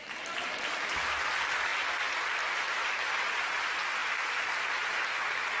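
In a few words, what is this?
applause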